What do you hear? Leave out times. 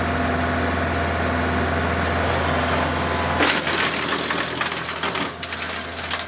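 Frontier WC1105 PTO-driven wood chipper, run by a John Deere 2038R compact tractor's diesel engine, chewing up tree limbs fed into it. The machine's hum is steady throughout.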